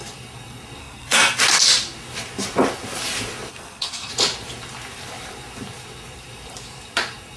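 Plastic magnetic letters clicking and clattering against a refrigerator door: a quick cluster of clicks about one and a half seconds in, then a few single clicks, the last one near the end.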